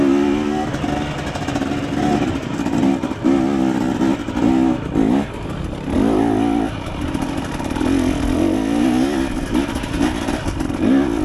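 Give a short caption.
KTM 250 XC two-stroke dirt bike engine revving up and down over and over.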